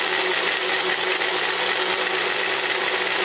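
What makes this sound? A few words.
blender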